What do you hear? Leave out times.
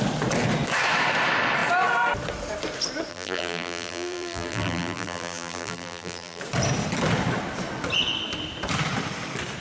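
A futsal ball being kicked and bouncing on a wooden gym floor: several sharp knocks, with players shouting and calling out, and a few short high squeaks from shoes on the floor, all in an echoing sports hall.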